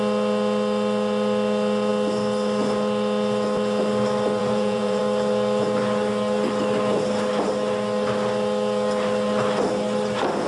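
Wine bottles clinking and rattling in a wooden wine rack as a hydraulic seismic shake table shakes it in an earthquake test: a few clicks at first, becoming a dense rattle from about halfway through, busiest near the end. A steady hum with several pitches runs underneath.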